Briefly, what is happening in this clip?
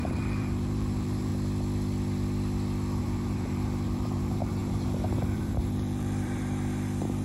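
Steady electric hum of the pond's aeration pump running, with a few faint knocks.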